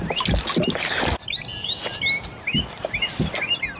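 Water splashing beside a kayak for about the first second and a half as a released bass swims off. After that come small birds chirping, in many short, repeated falling notes.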